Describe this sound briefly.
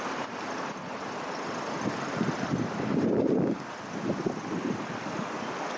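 Road traffic: cars driving past and idling on a busy street.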